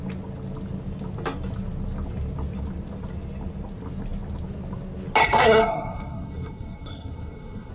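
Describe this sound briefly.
Metal cookware clanking.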